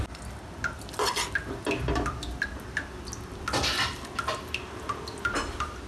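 Serving spoon scraping and tapping against a metal cooking pot as cooked biryani rice is scooped out and dropped onto a plate: a scatter of light clinks and taps.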